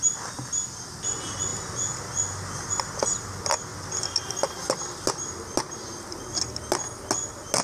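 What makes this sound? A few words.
pressure cooker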